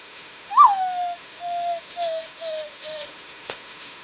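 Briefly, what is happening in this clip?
Baby raccoon chirping and twittering: a quick run of five rising chirps.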